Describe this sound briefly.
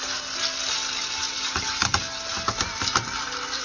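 A utensil scraping and tapping against a nonstick frying pan in irregular knocks as grated-potato batter is spread and pressed flat, over a faint sizzle of frying oil.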